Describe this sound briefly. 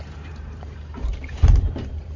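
Aquarium filter water bubbling and trickling in a goldfish tank over a steady low hum.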